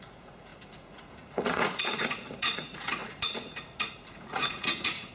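A 20-foot metal chain clinking and rattling link against link as it is handled, in a run of clattering bursts that begins about a second in.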